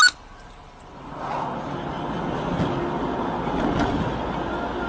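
Car driving along a road, heard from inside the cabin: steady engine and road noise that builds up from about a second in and then holds. Right at the start there is a brief, very loud, sharp high-pitched burst.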